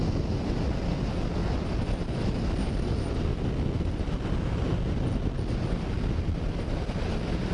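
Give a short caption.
Heavy wind noise on the microphone at road speed, steady throughout, with a Kawasaki Ninja 1000's inline-four engine running underneath at a steady cruise.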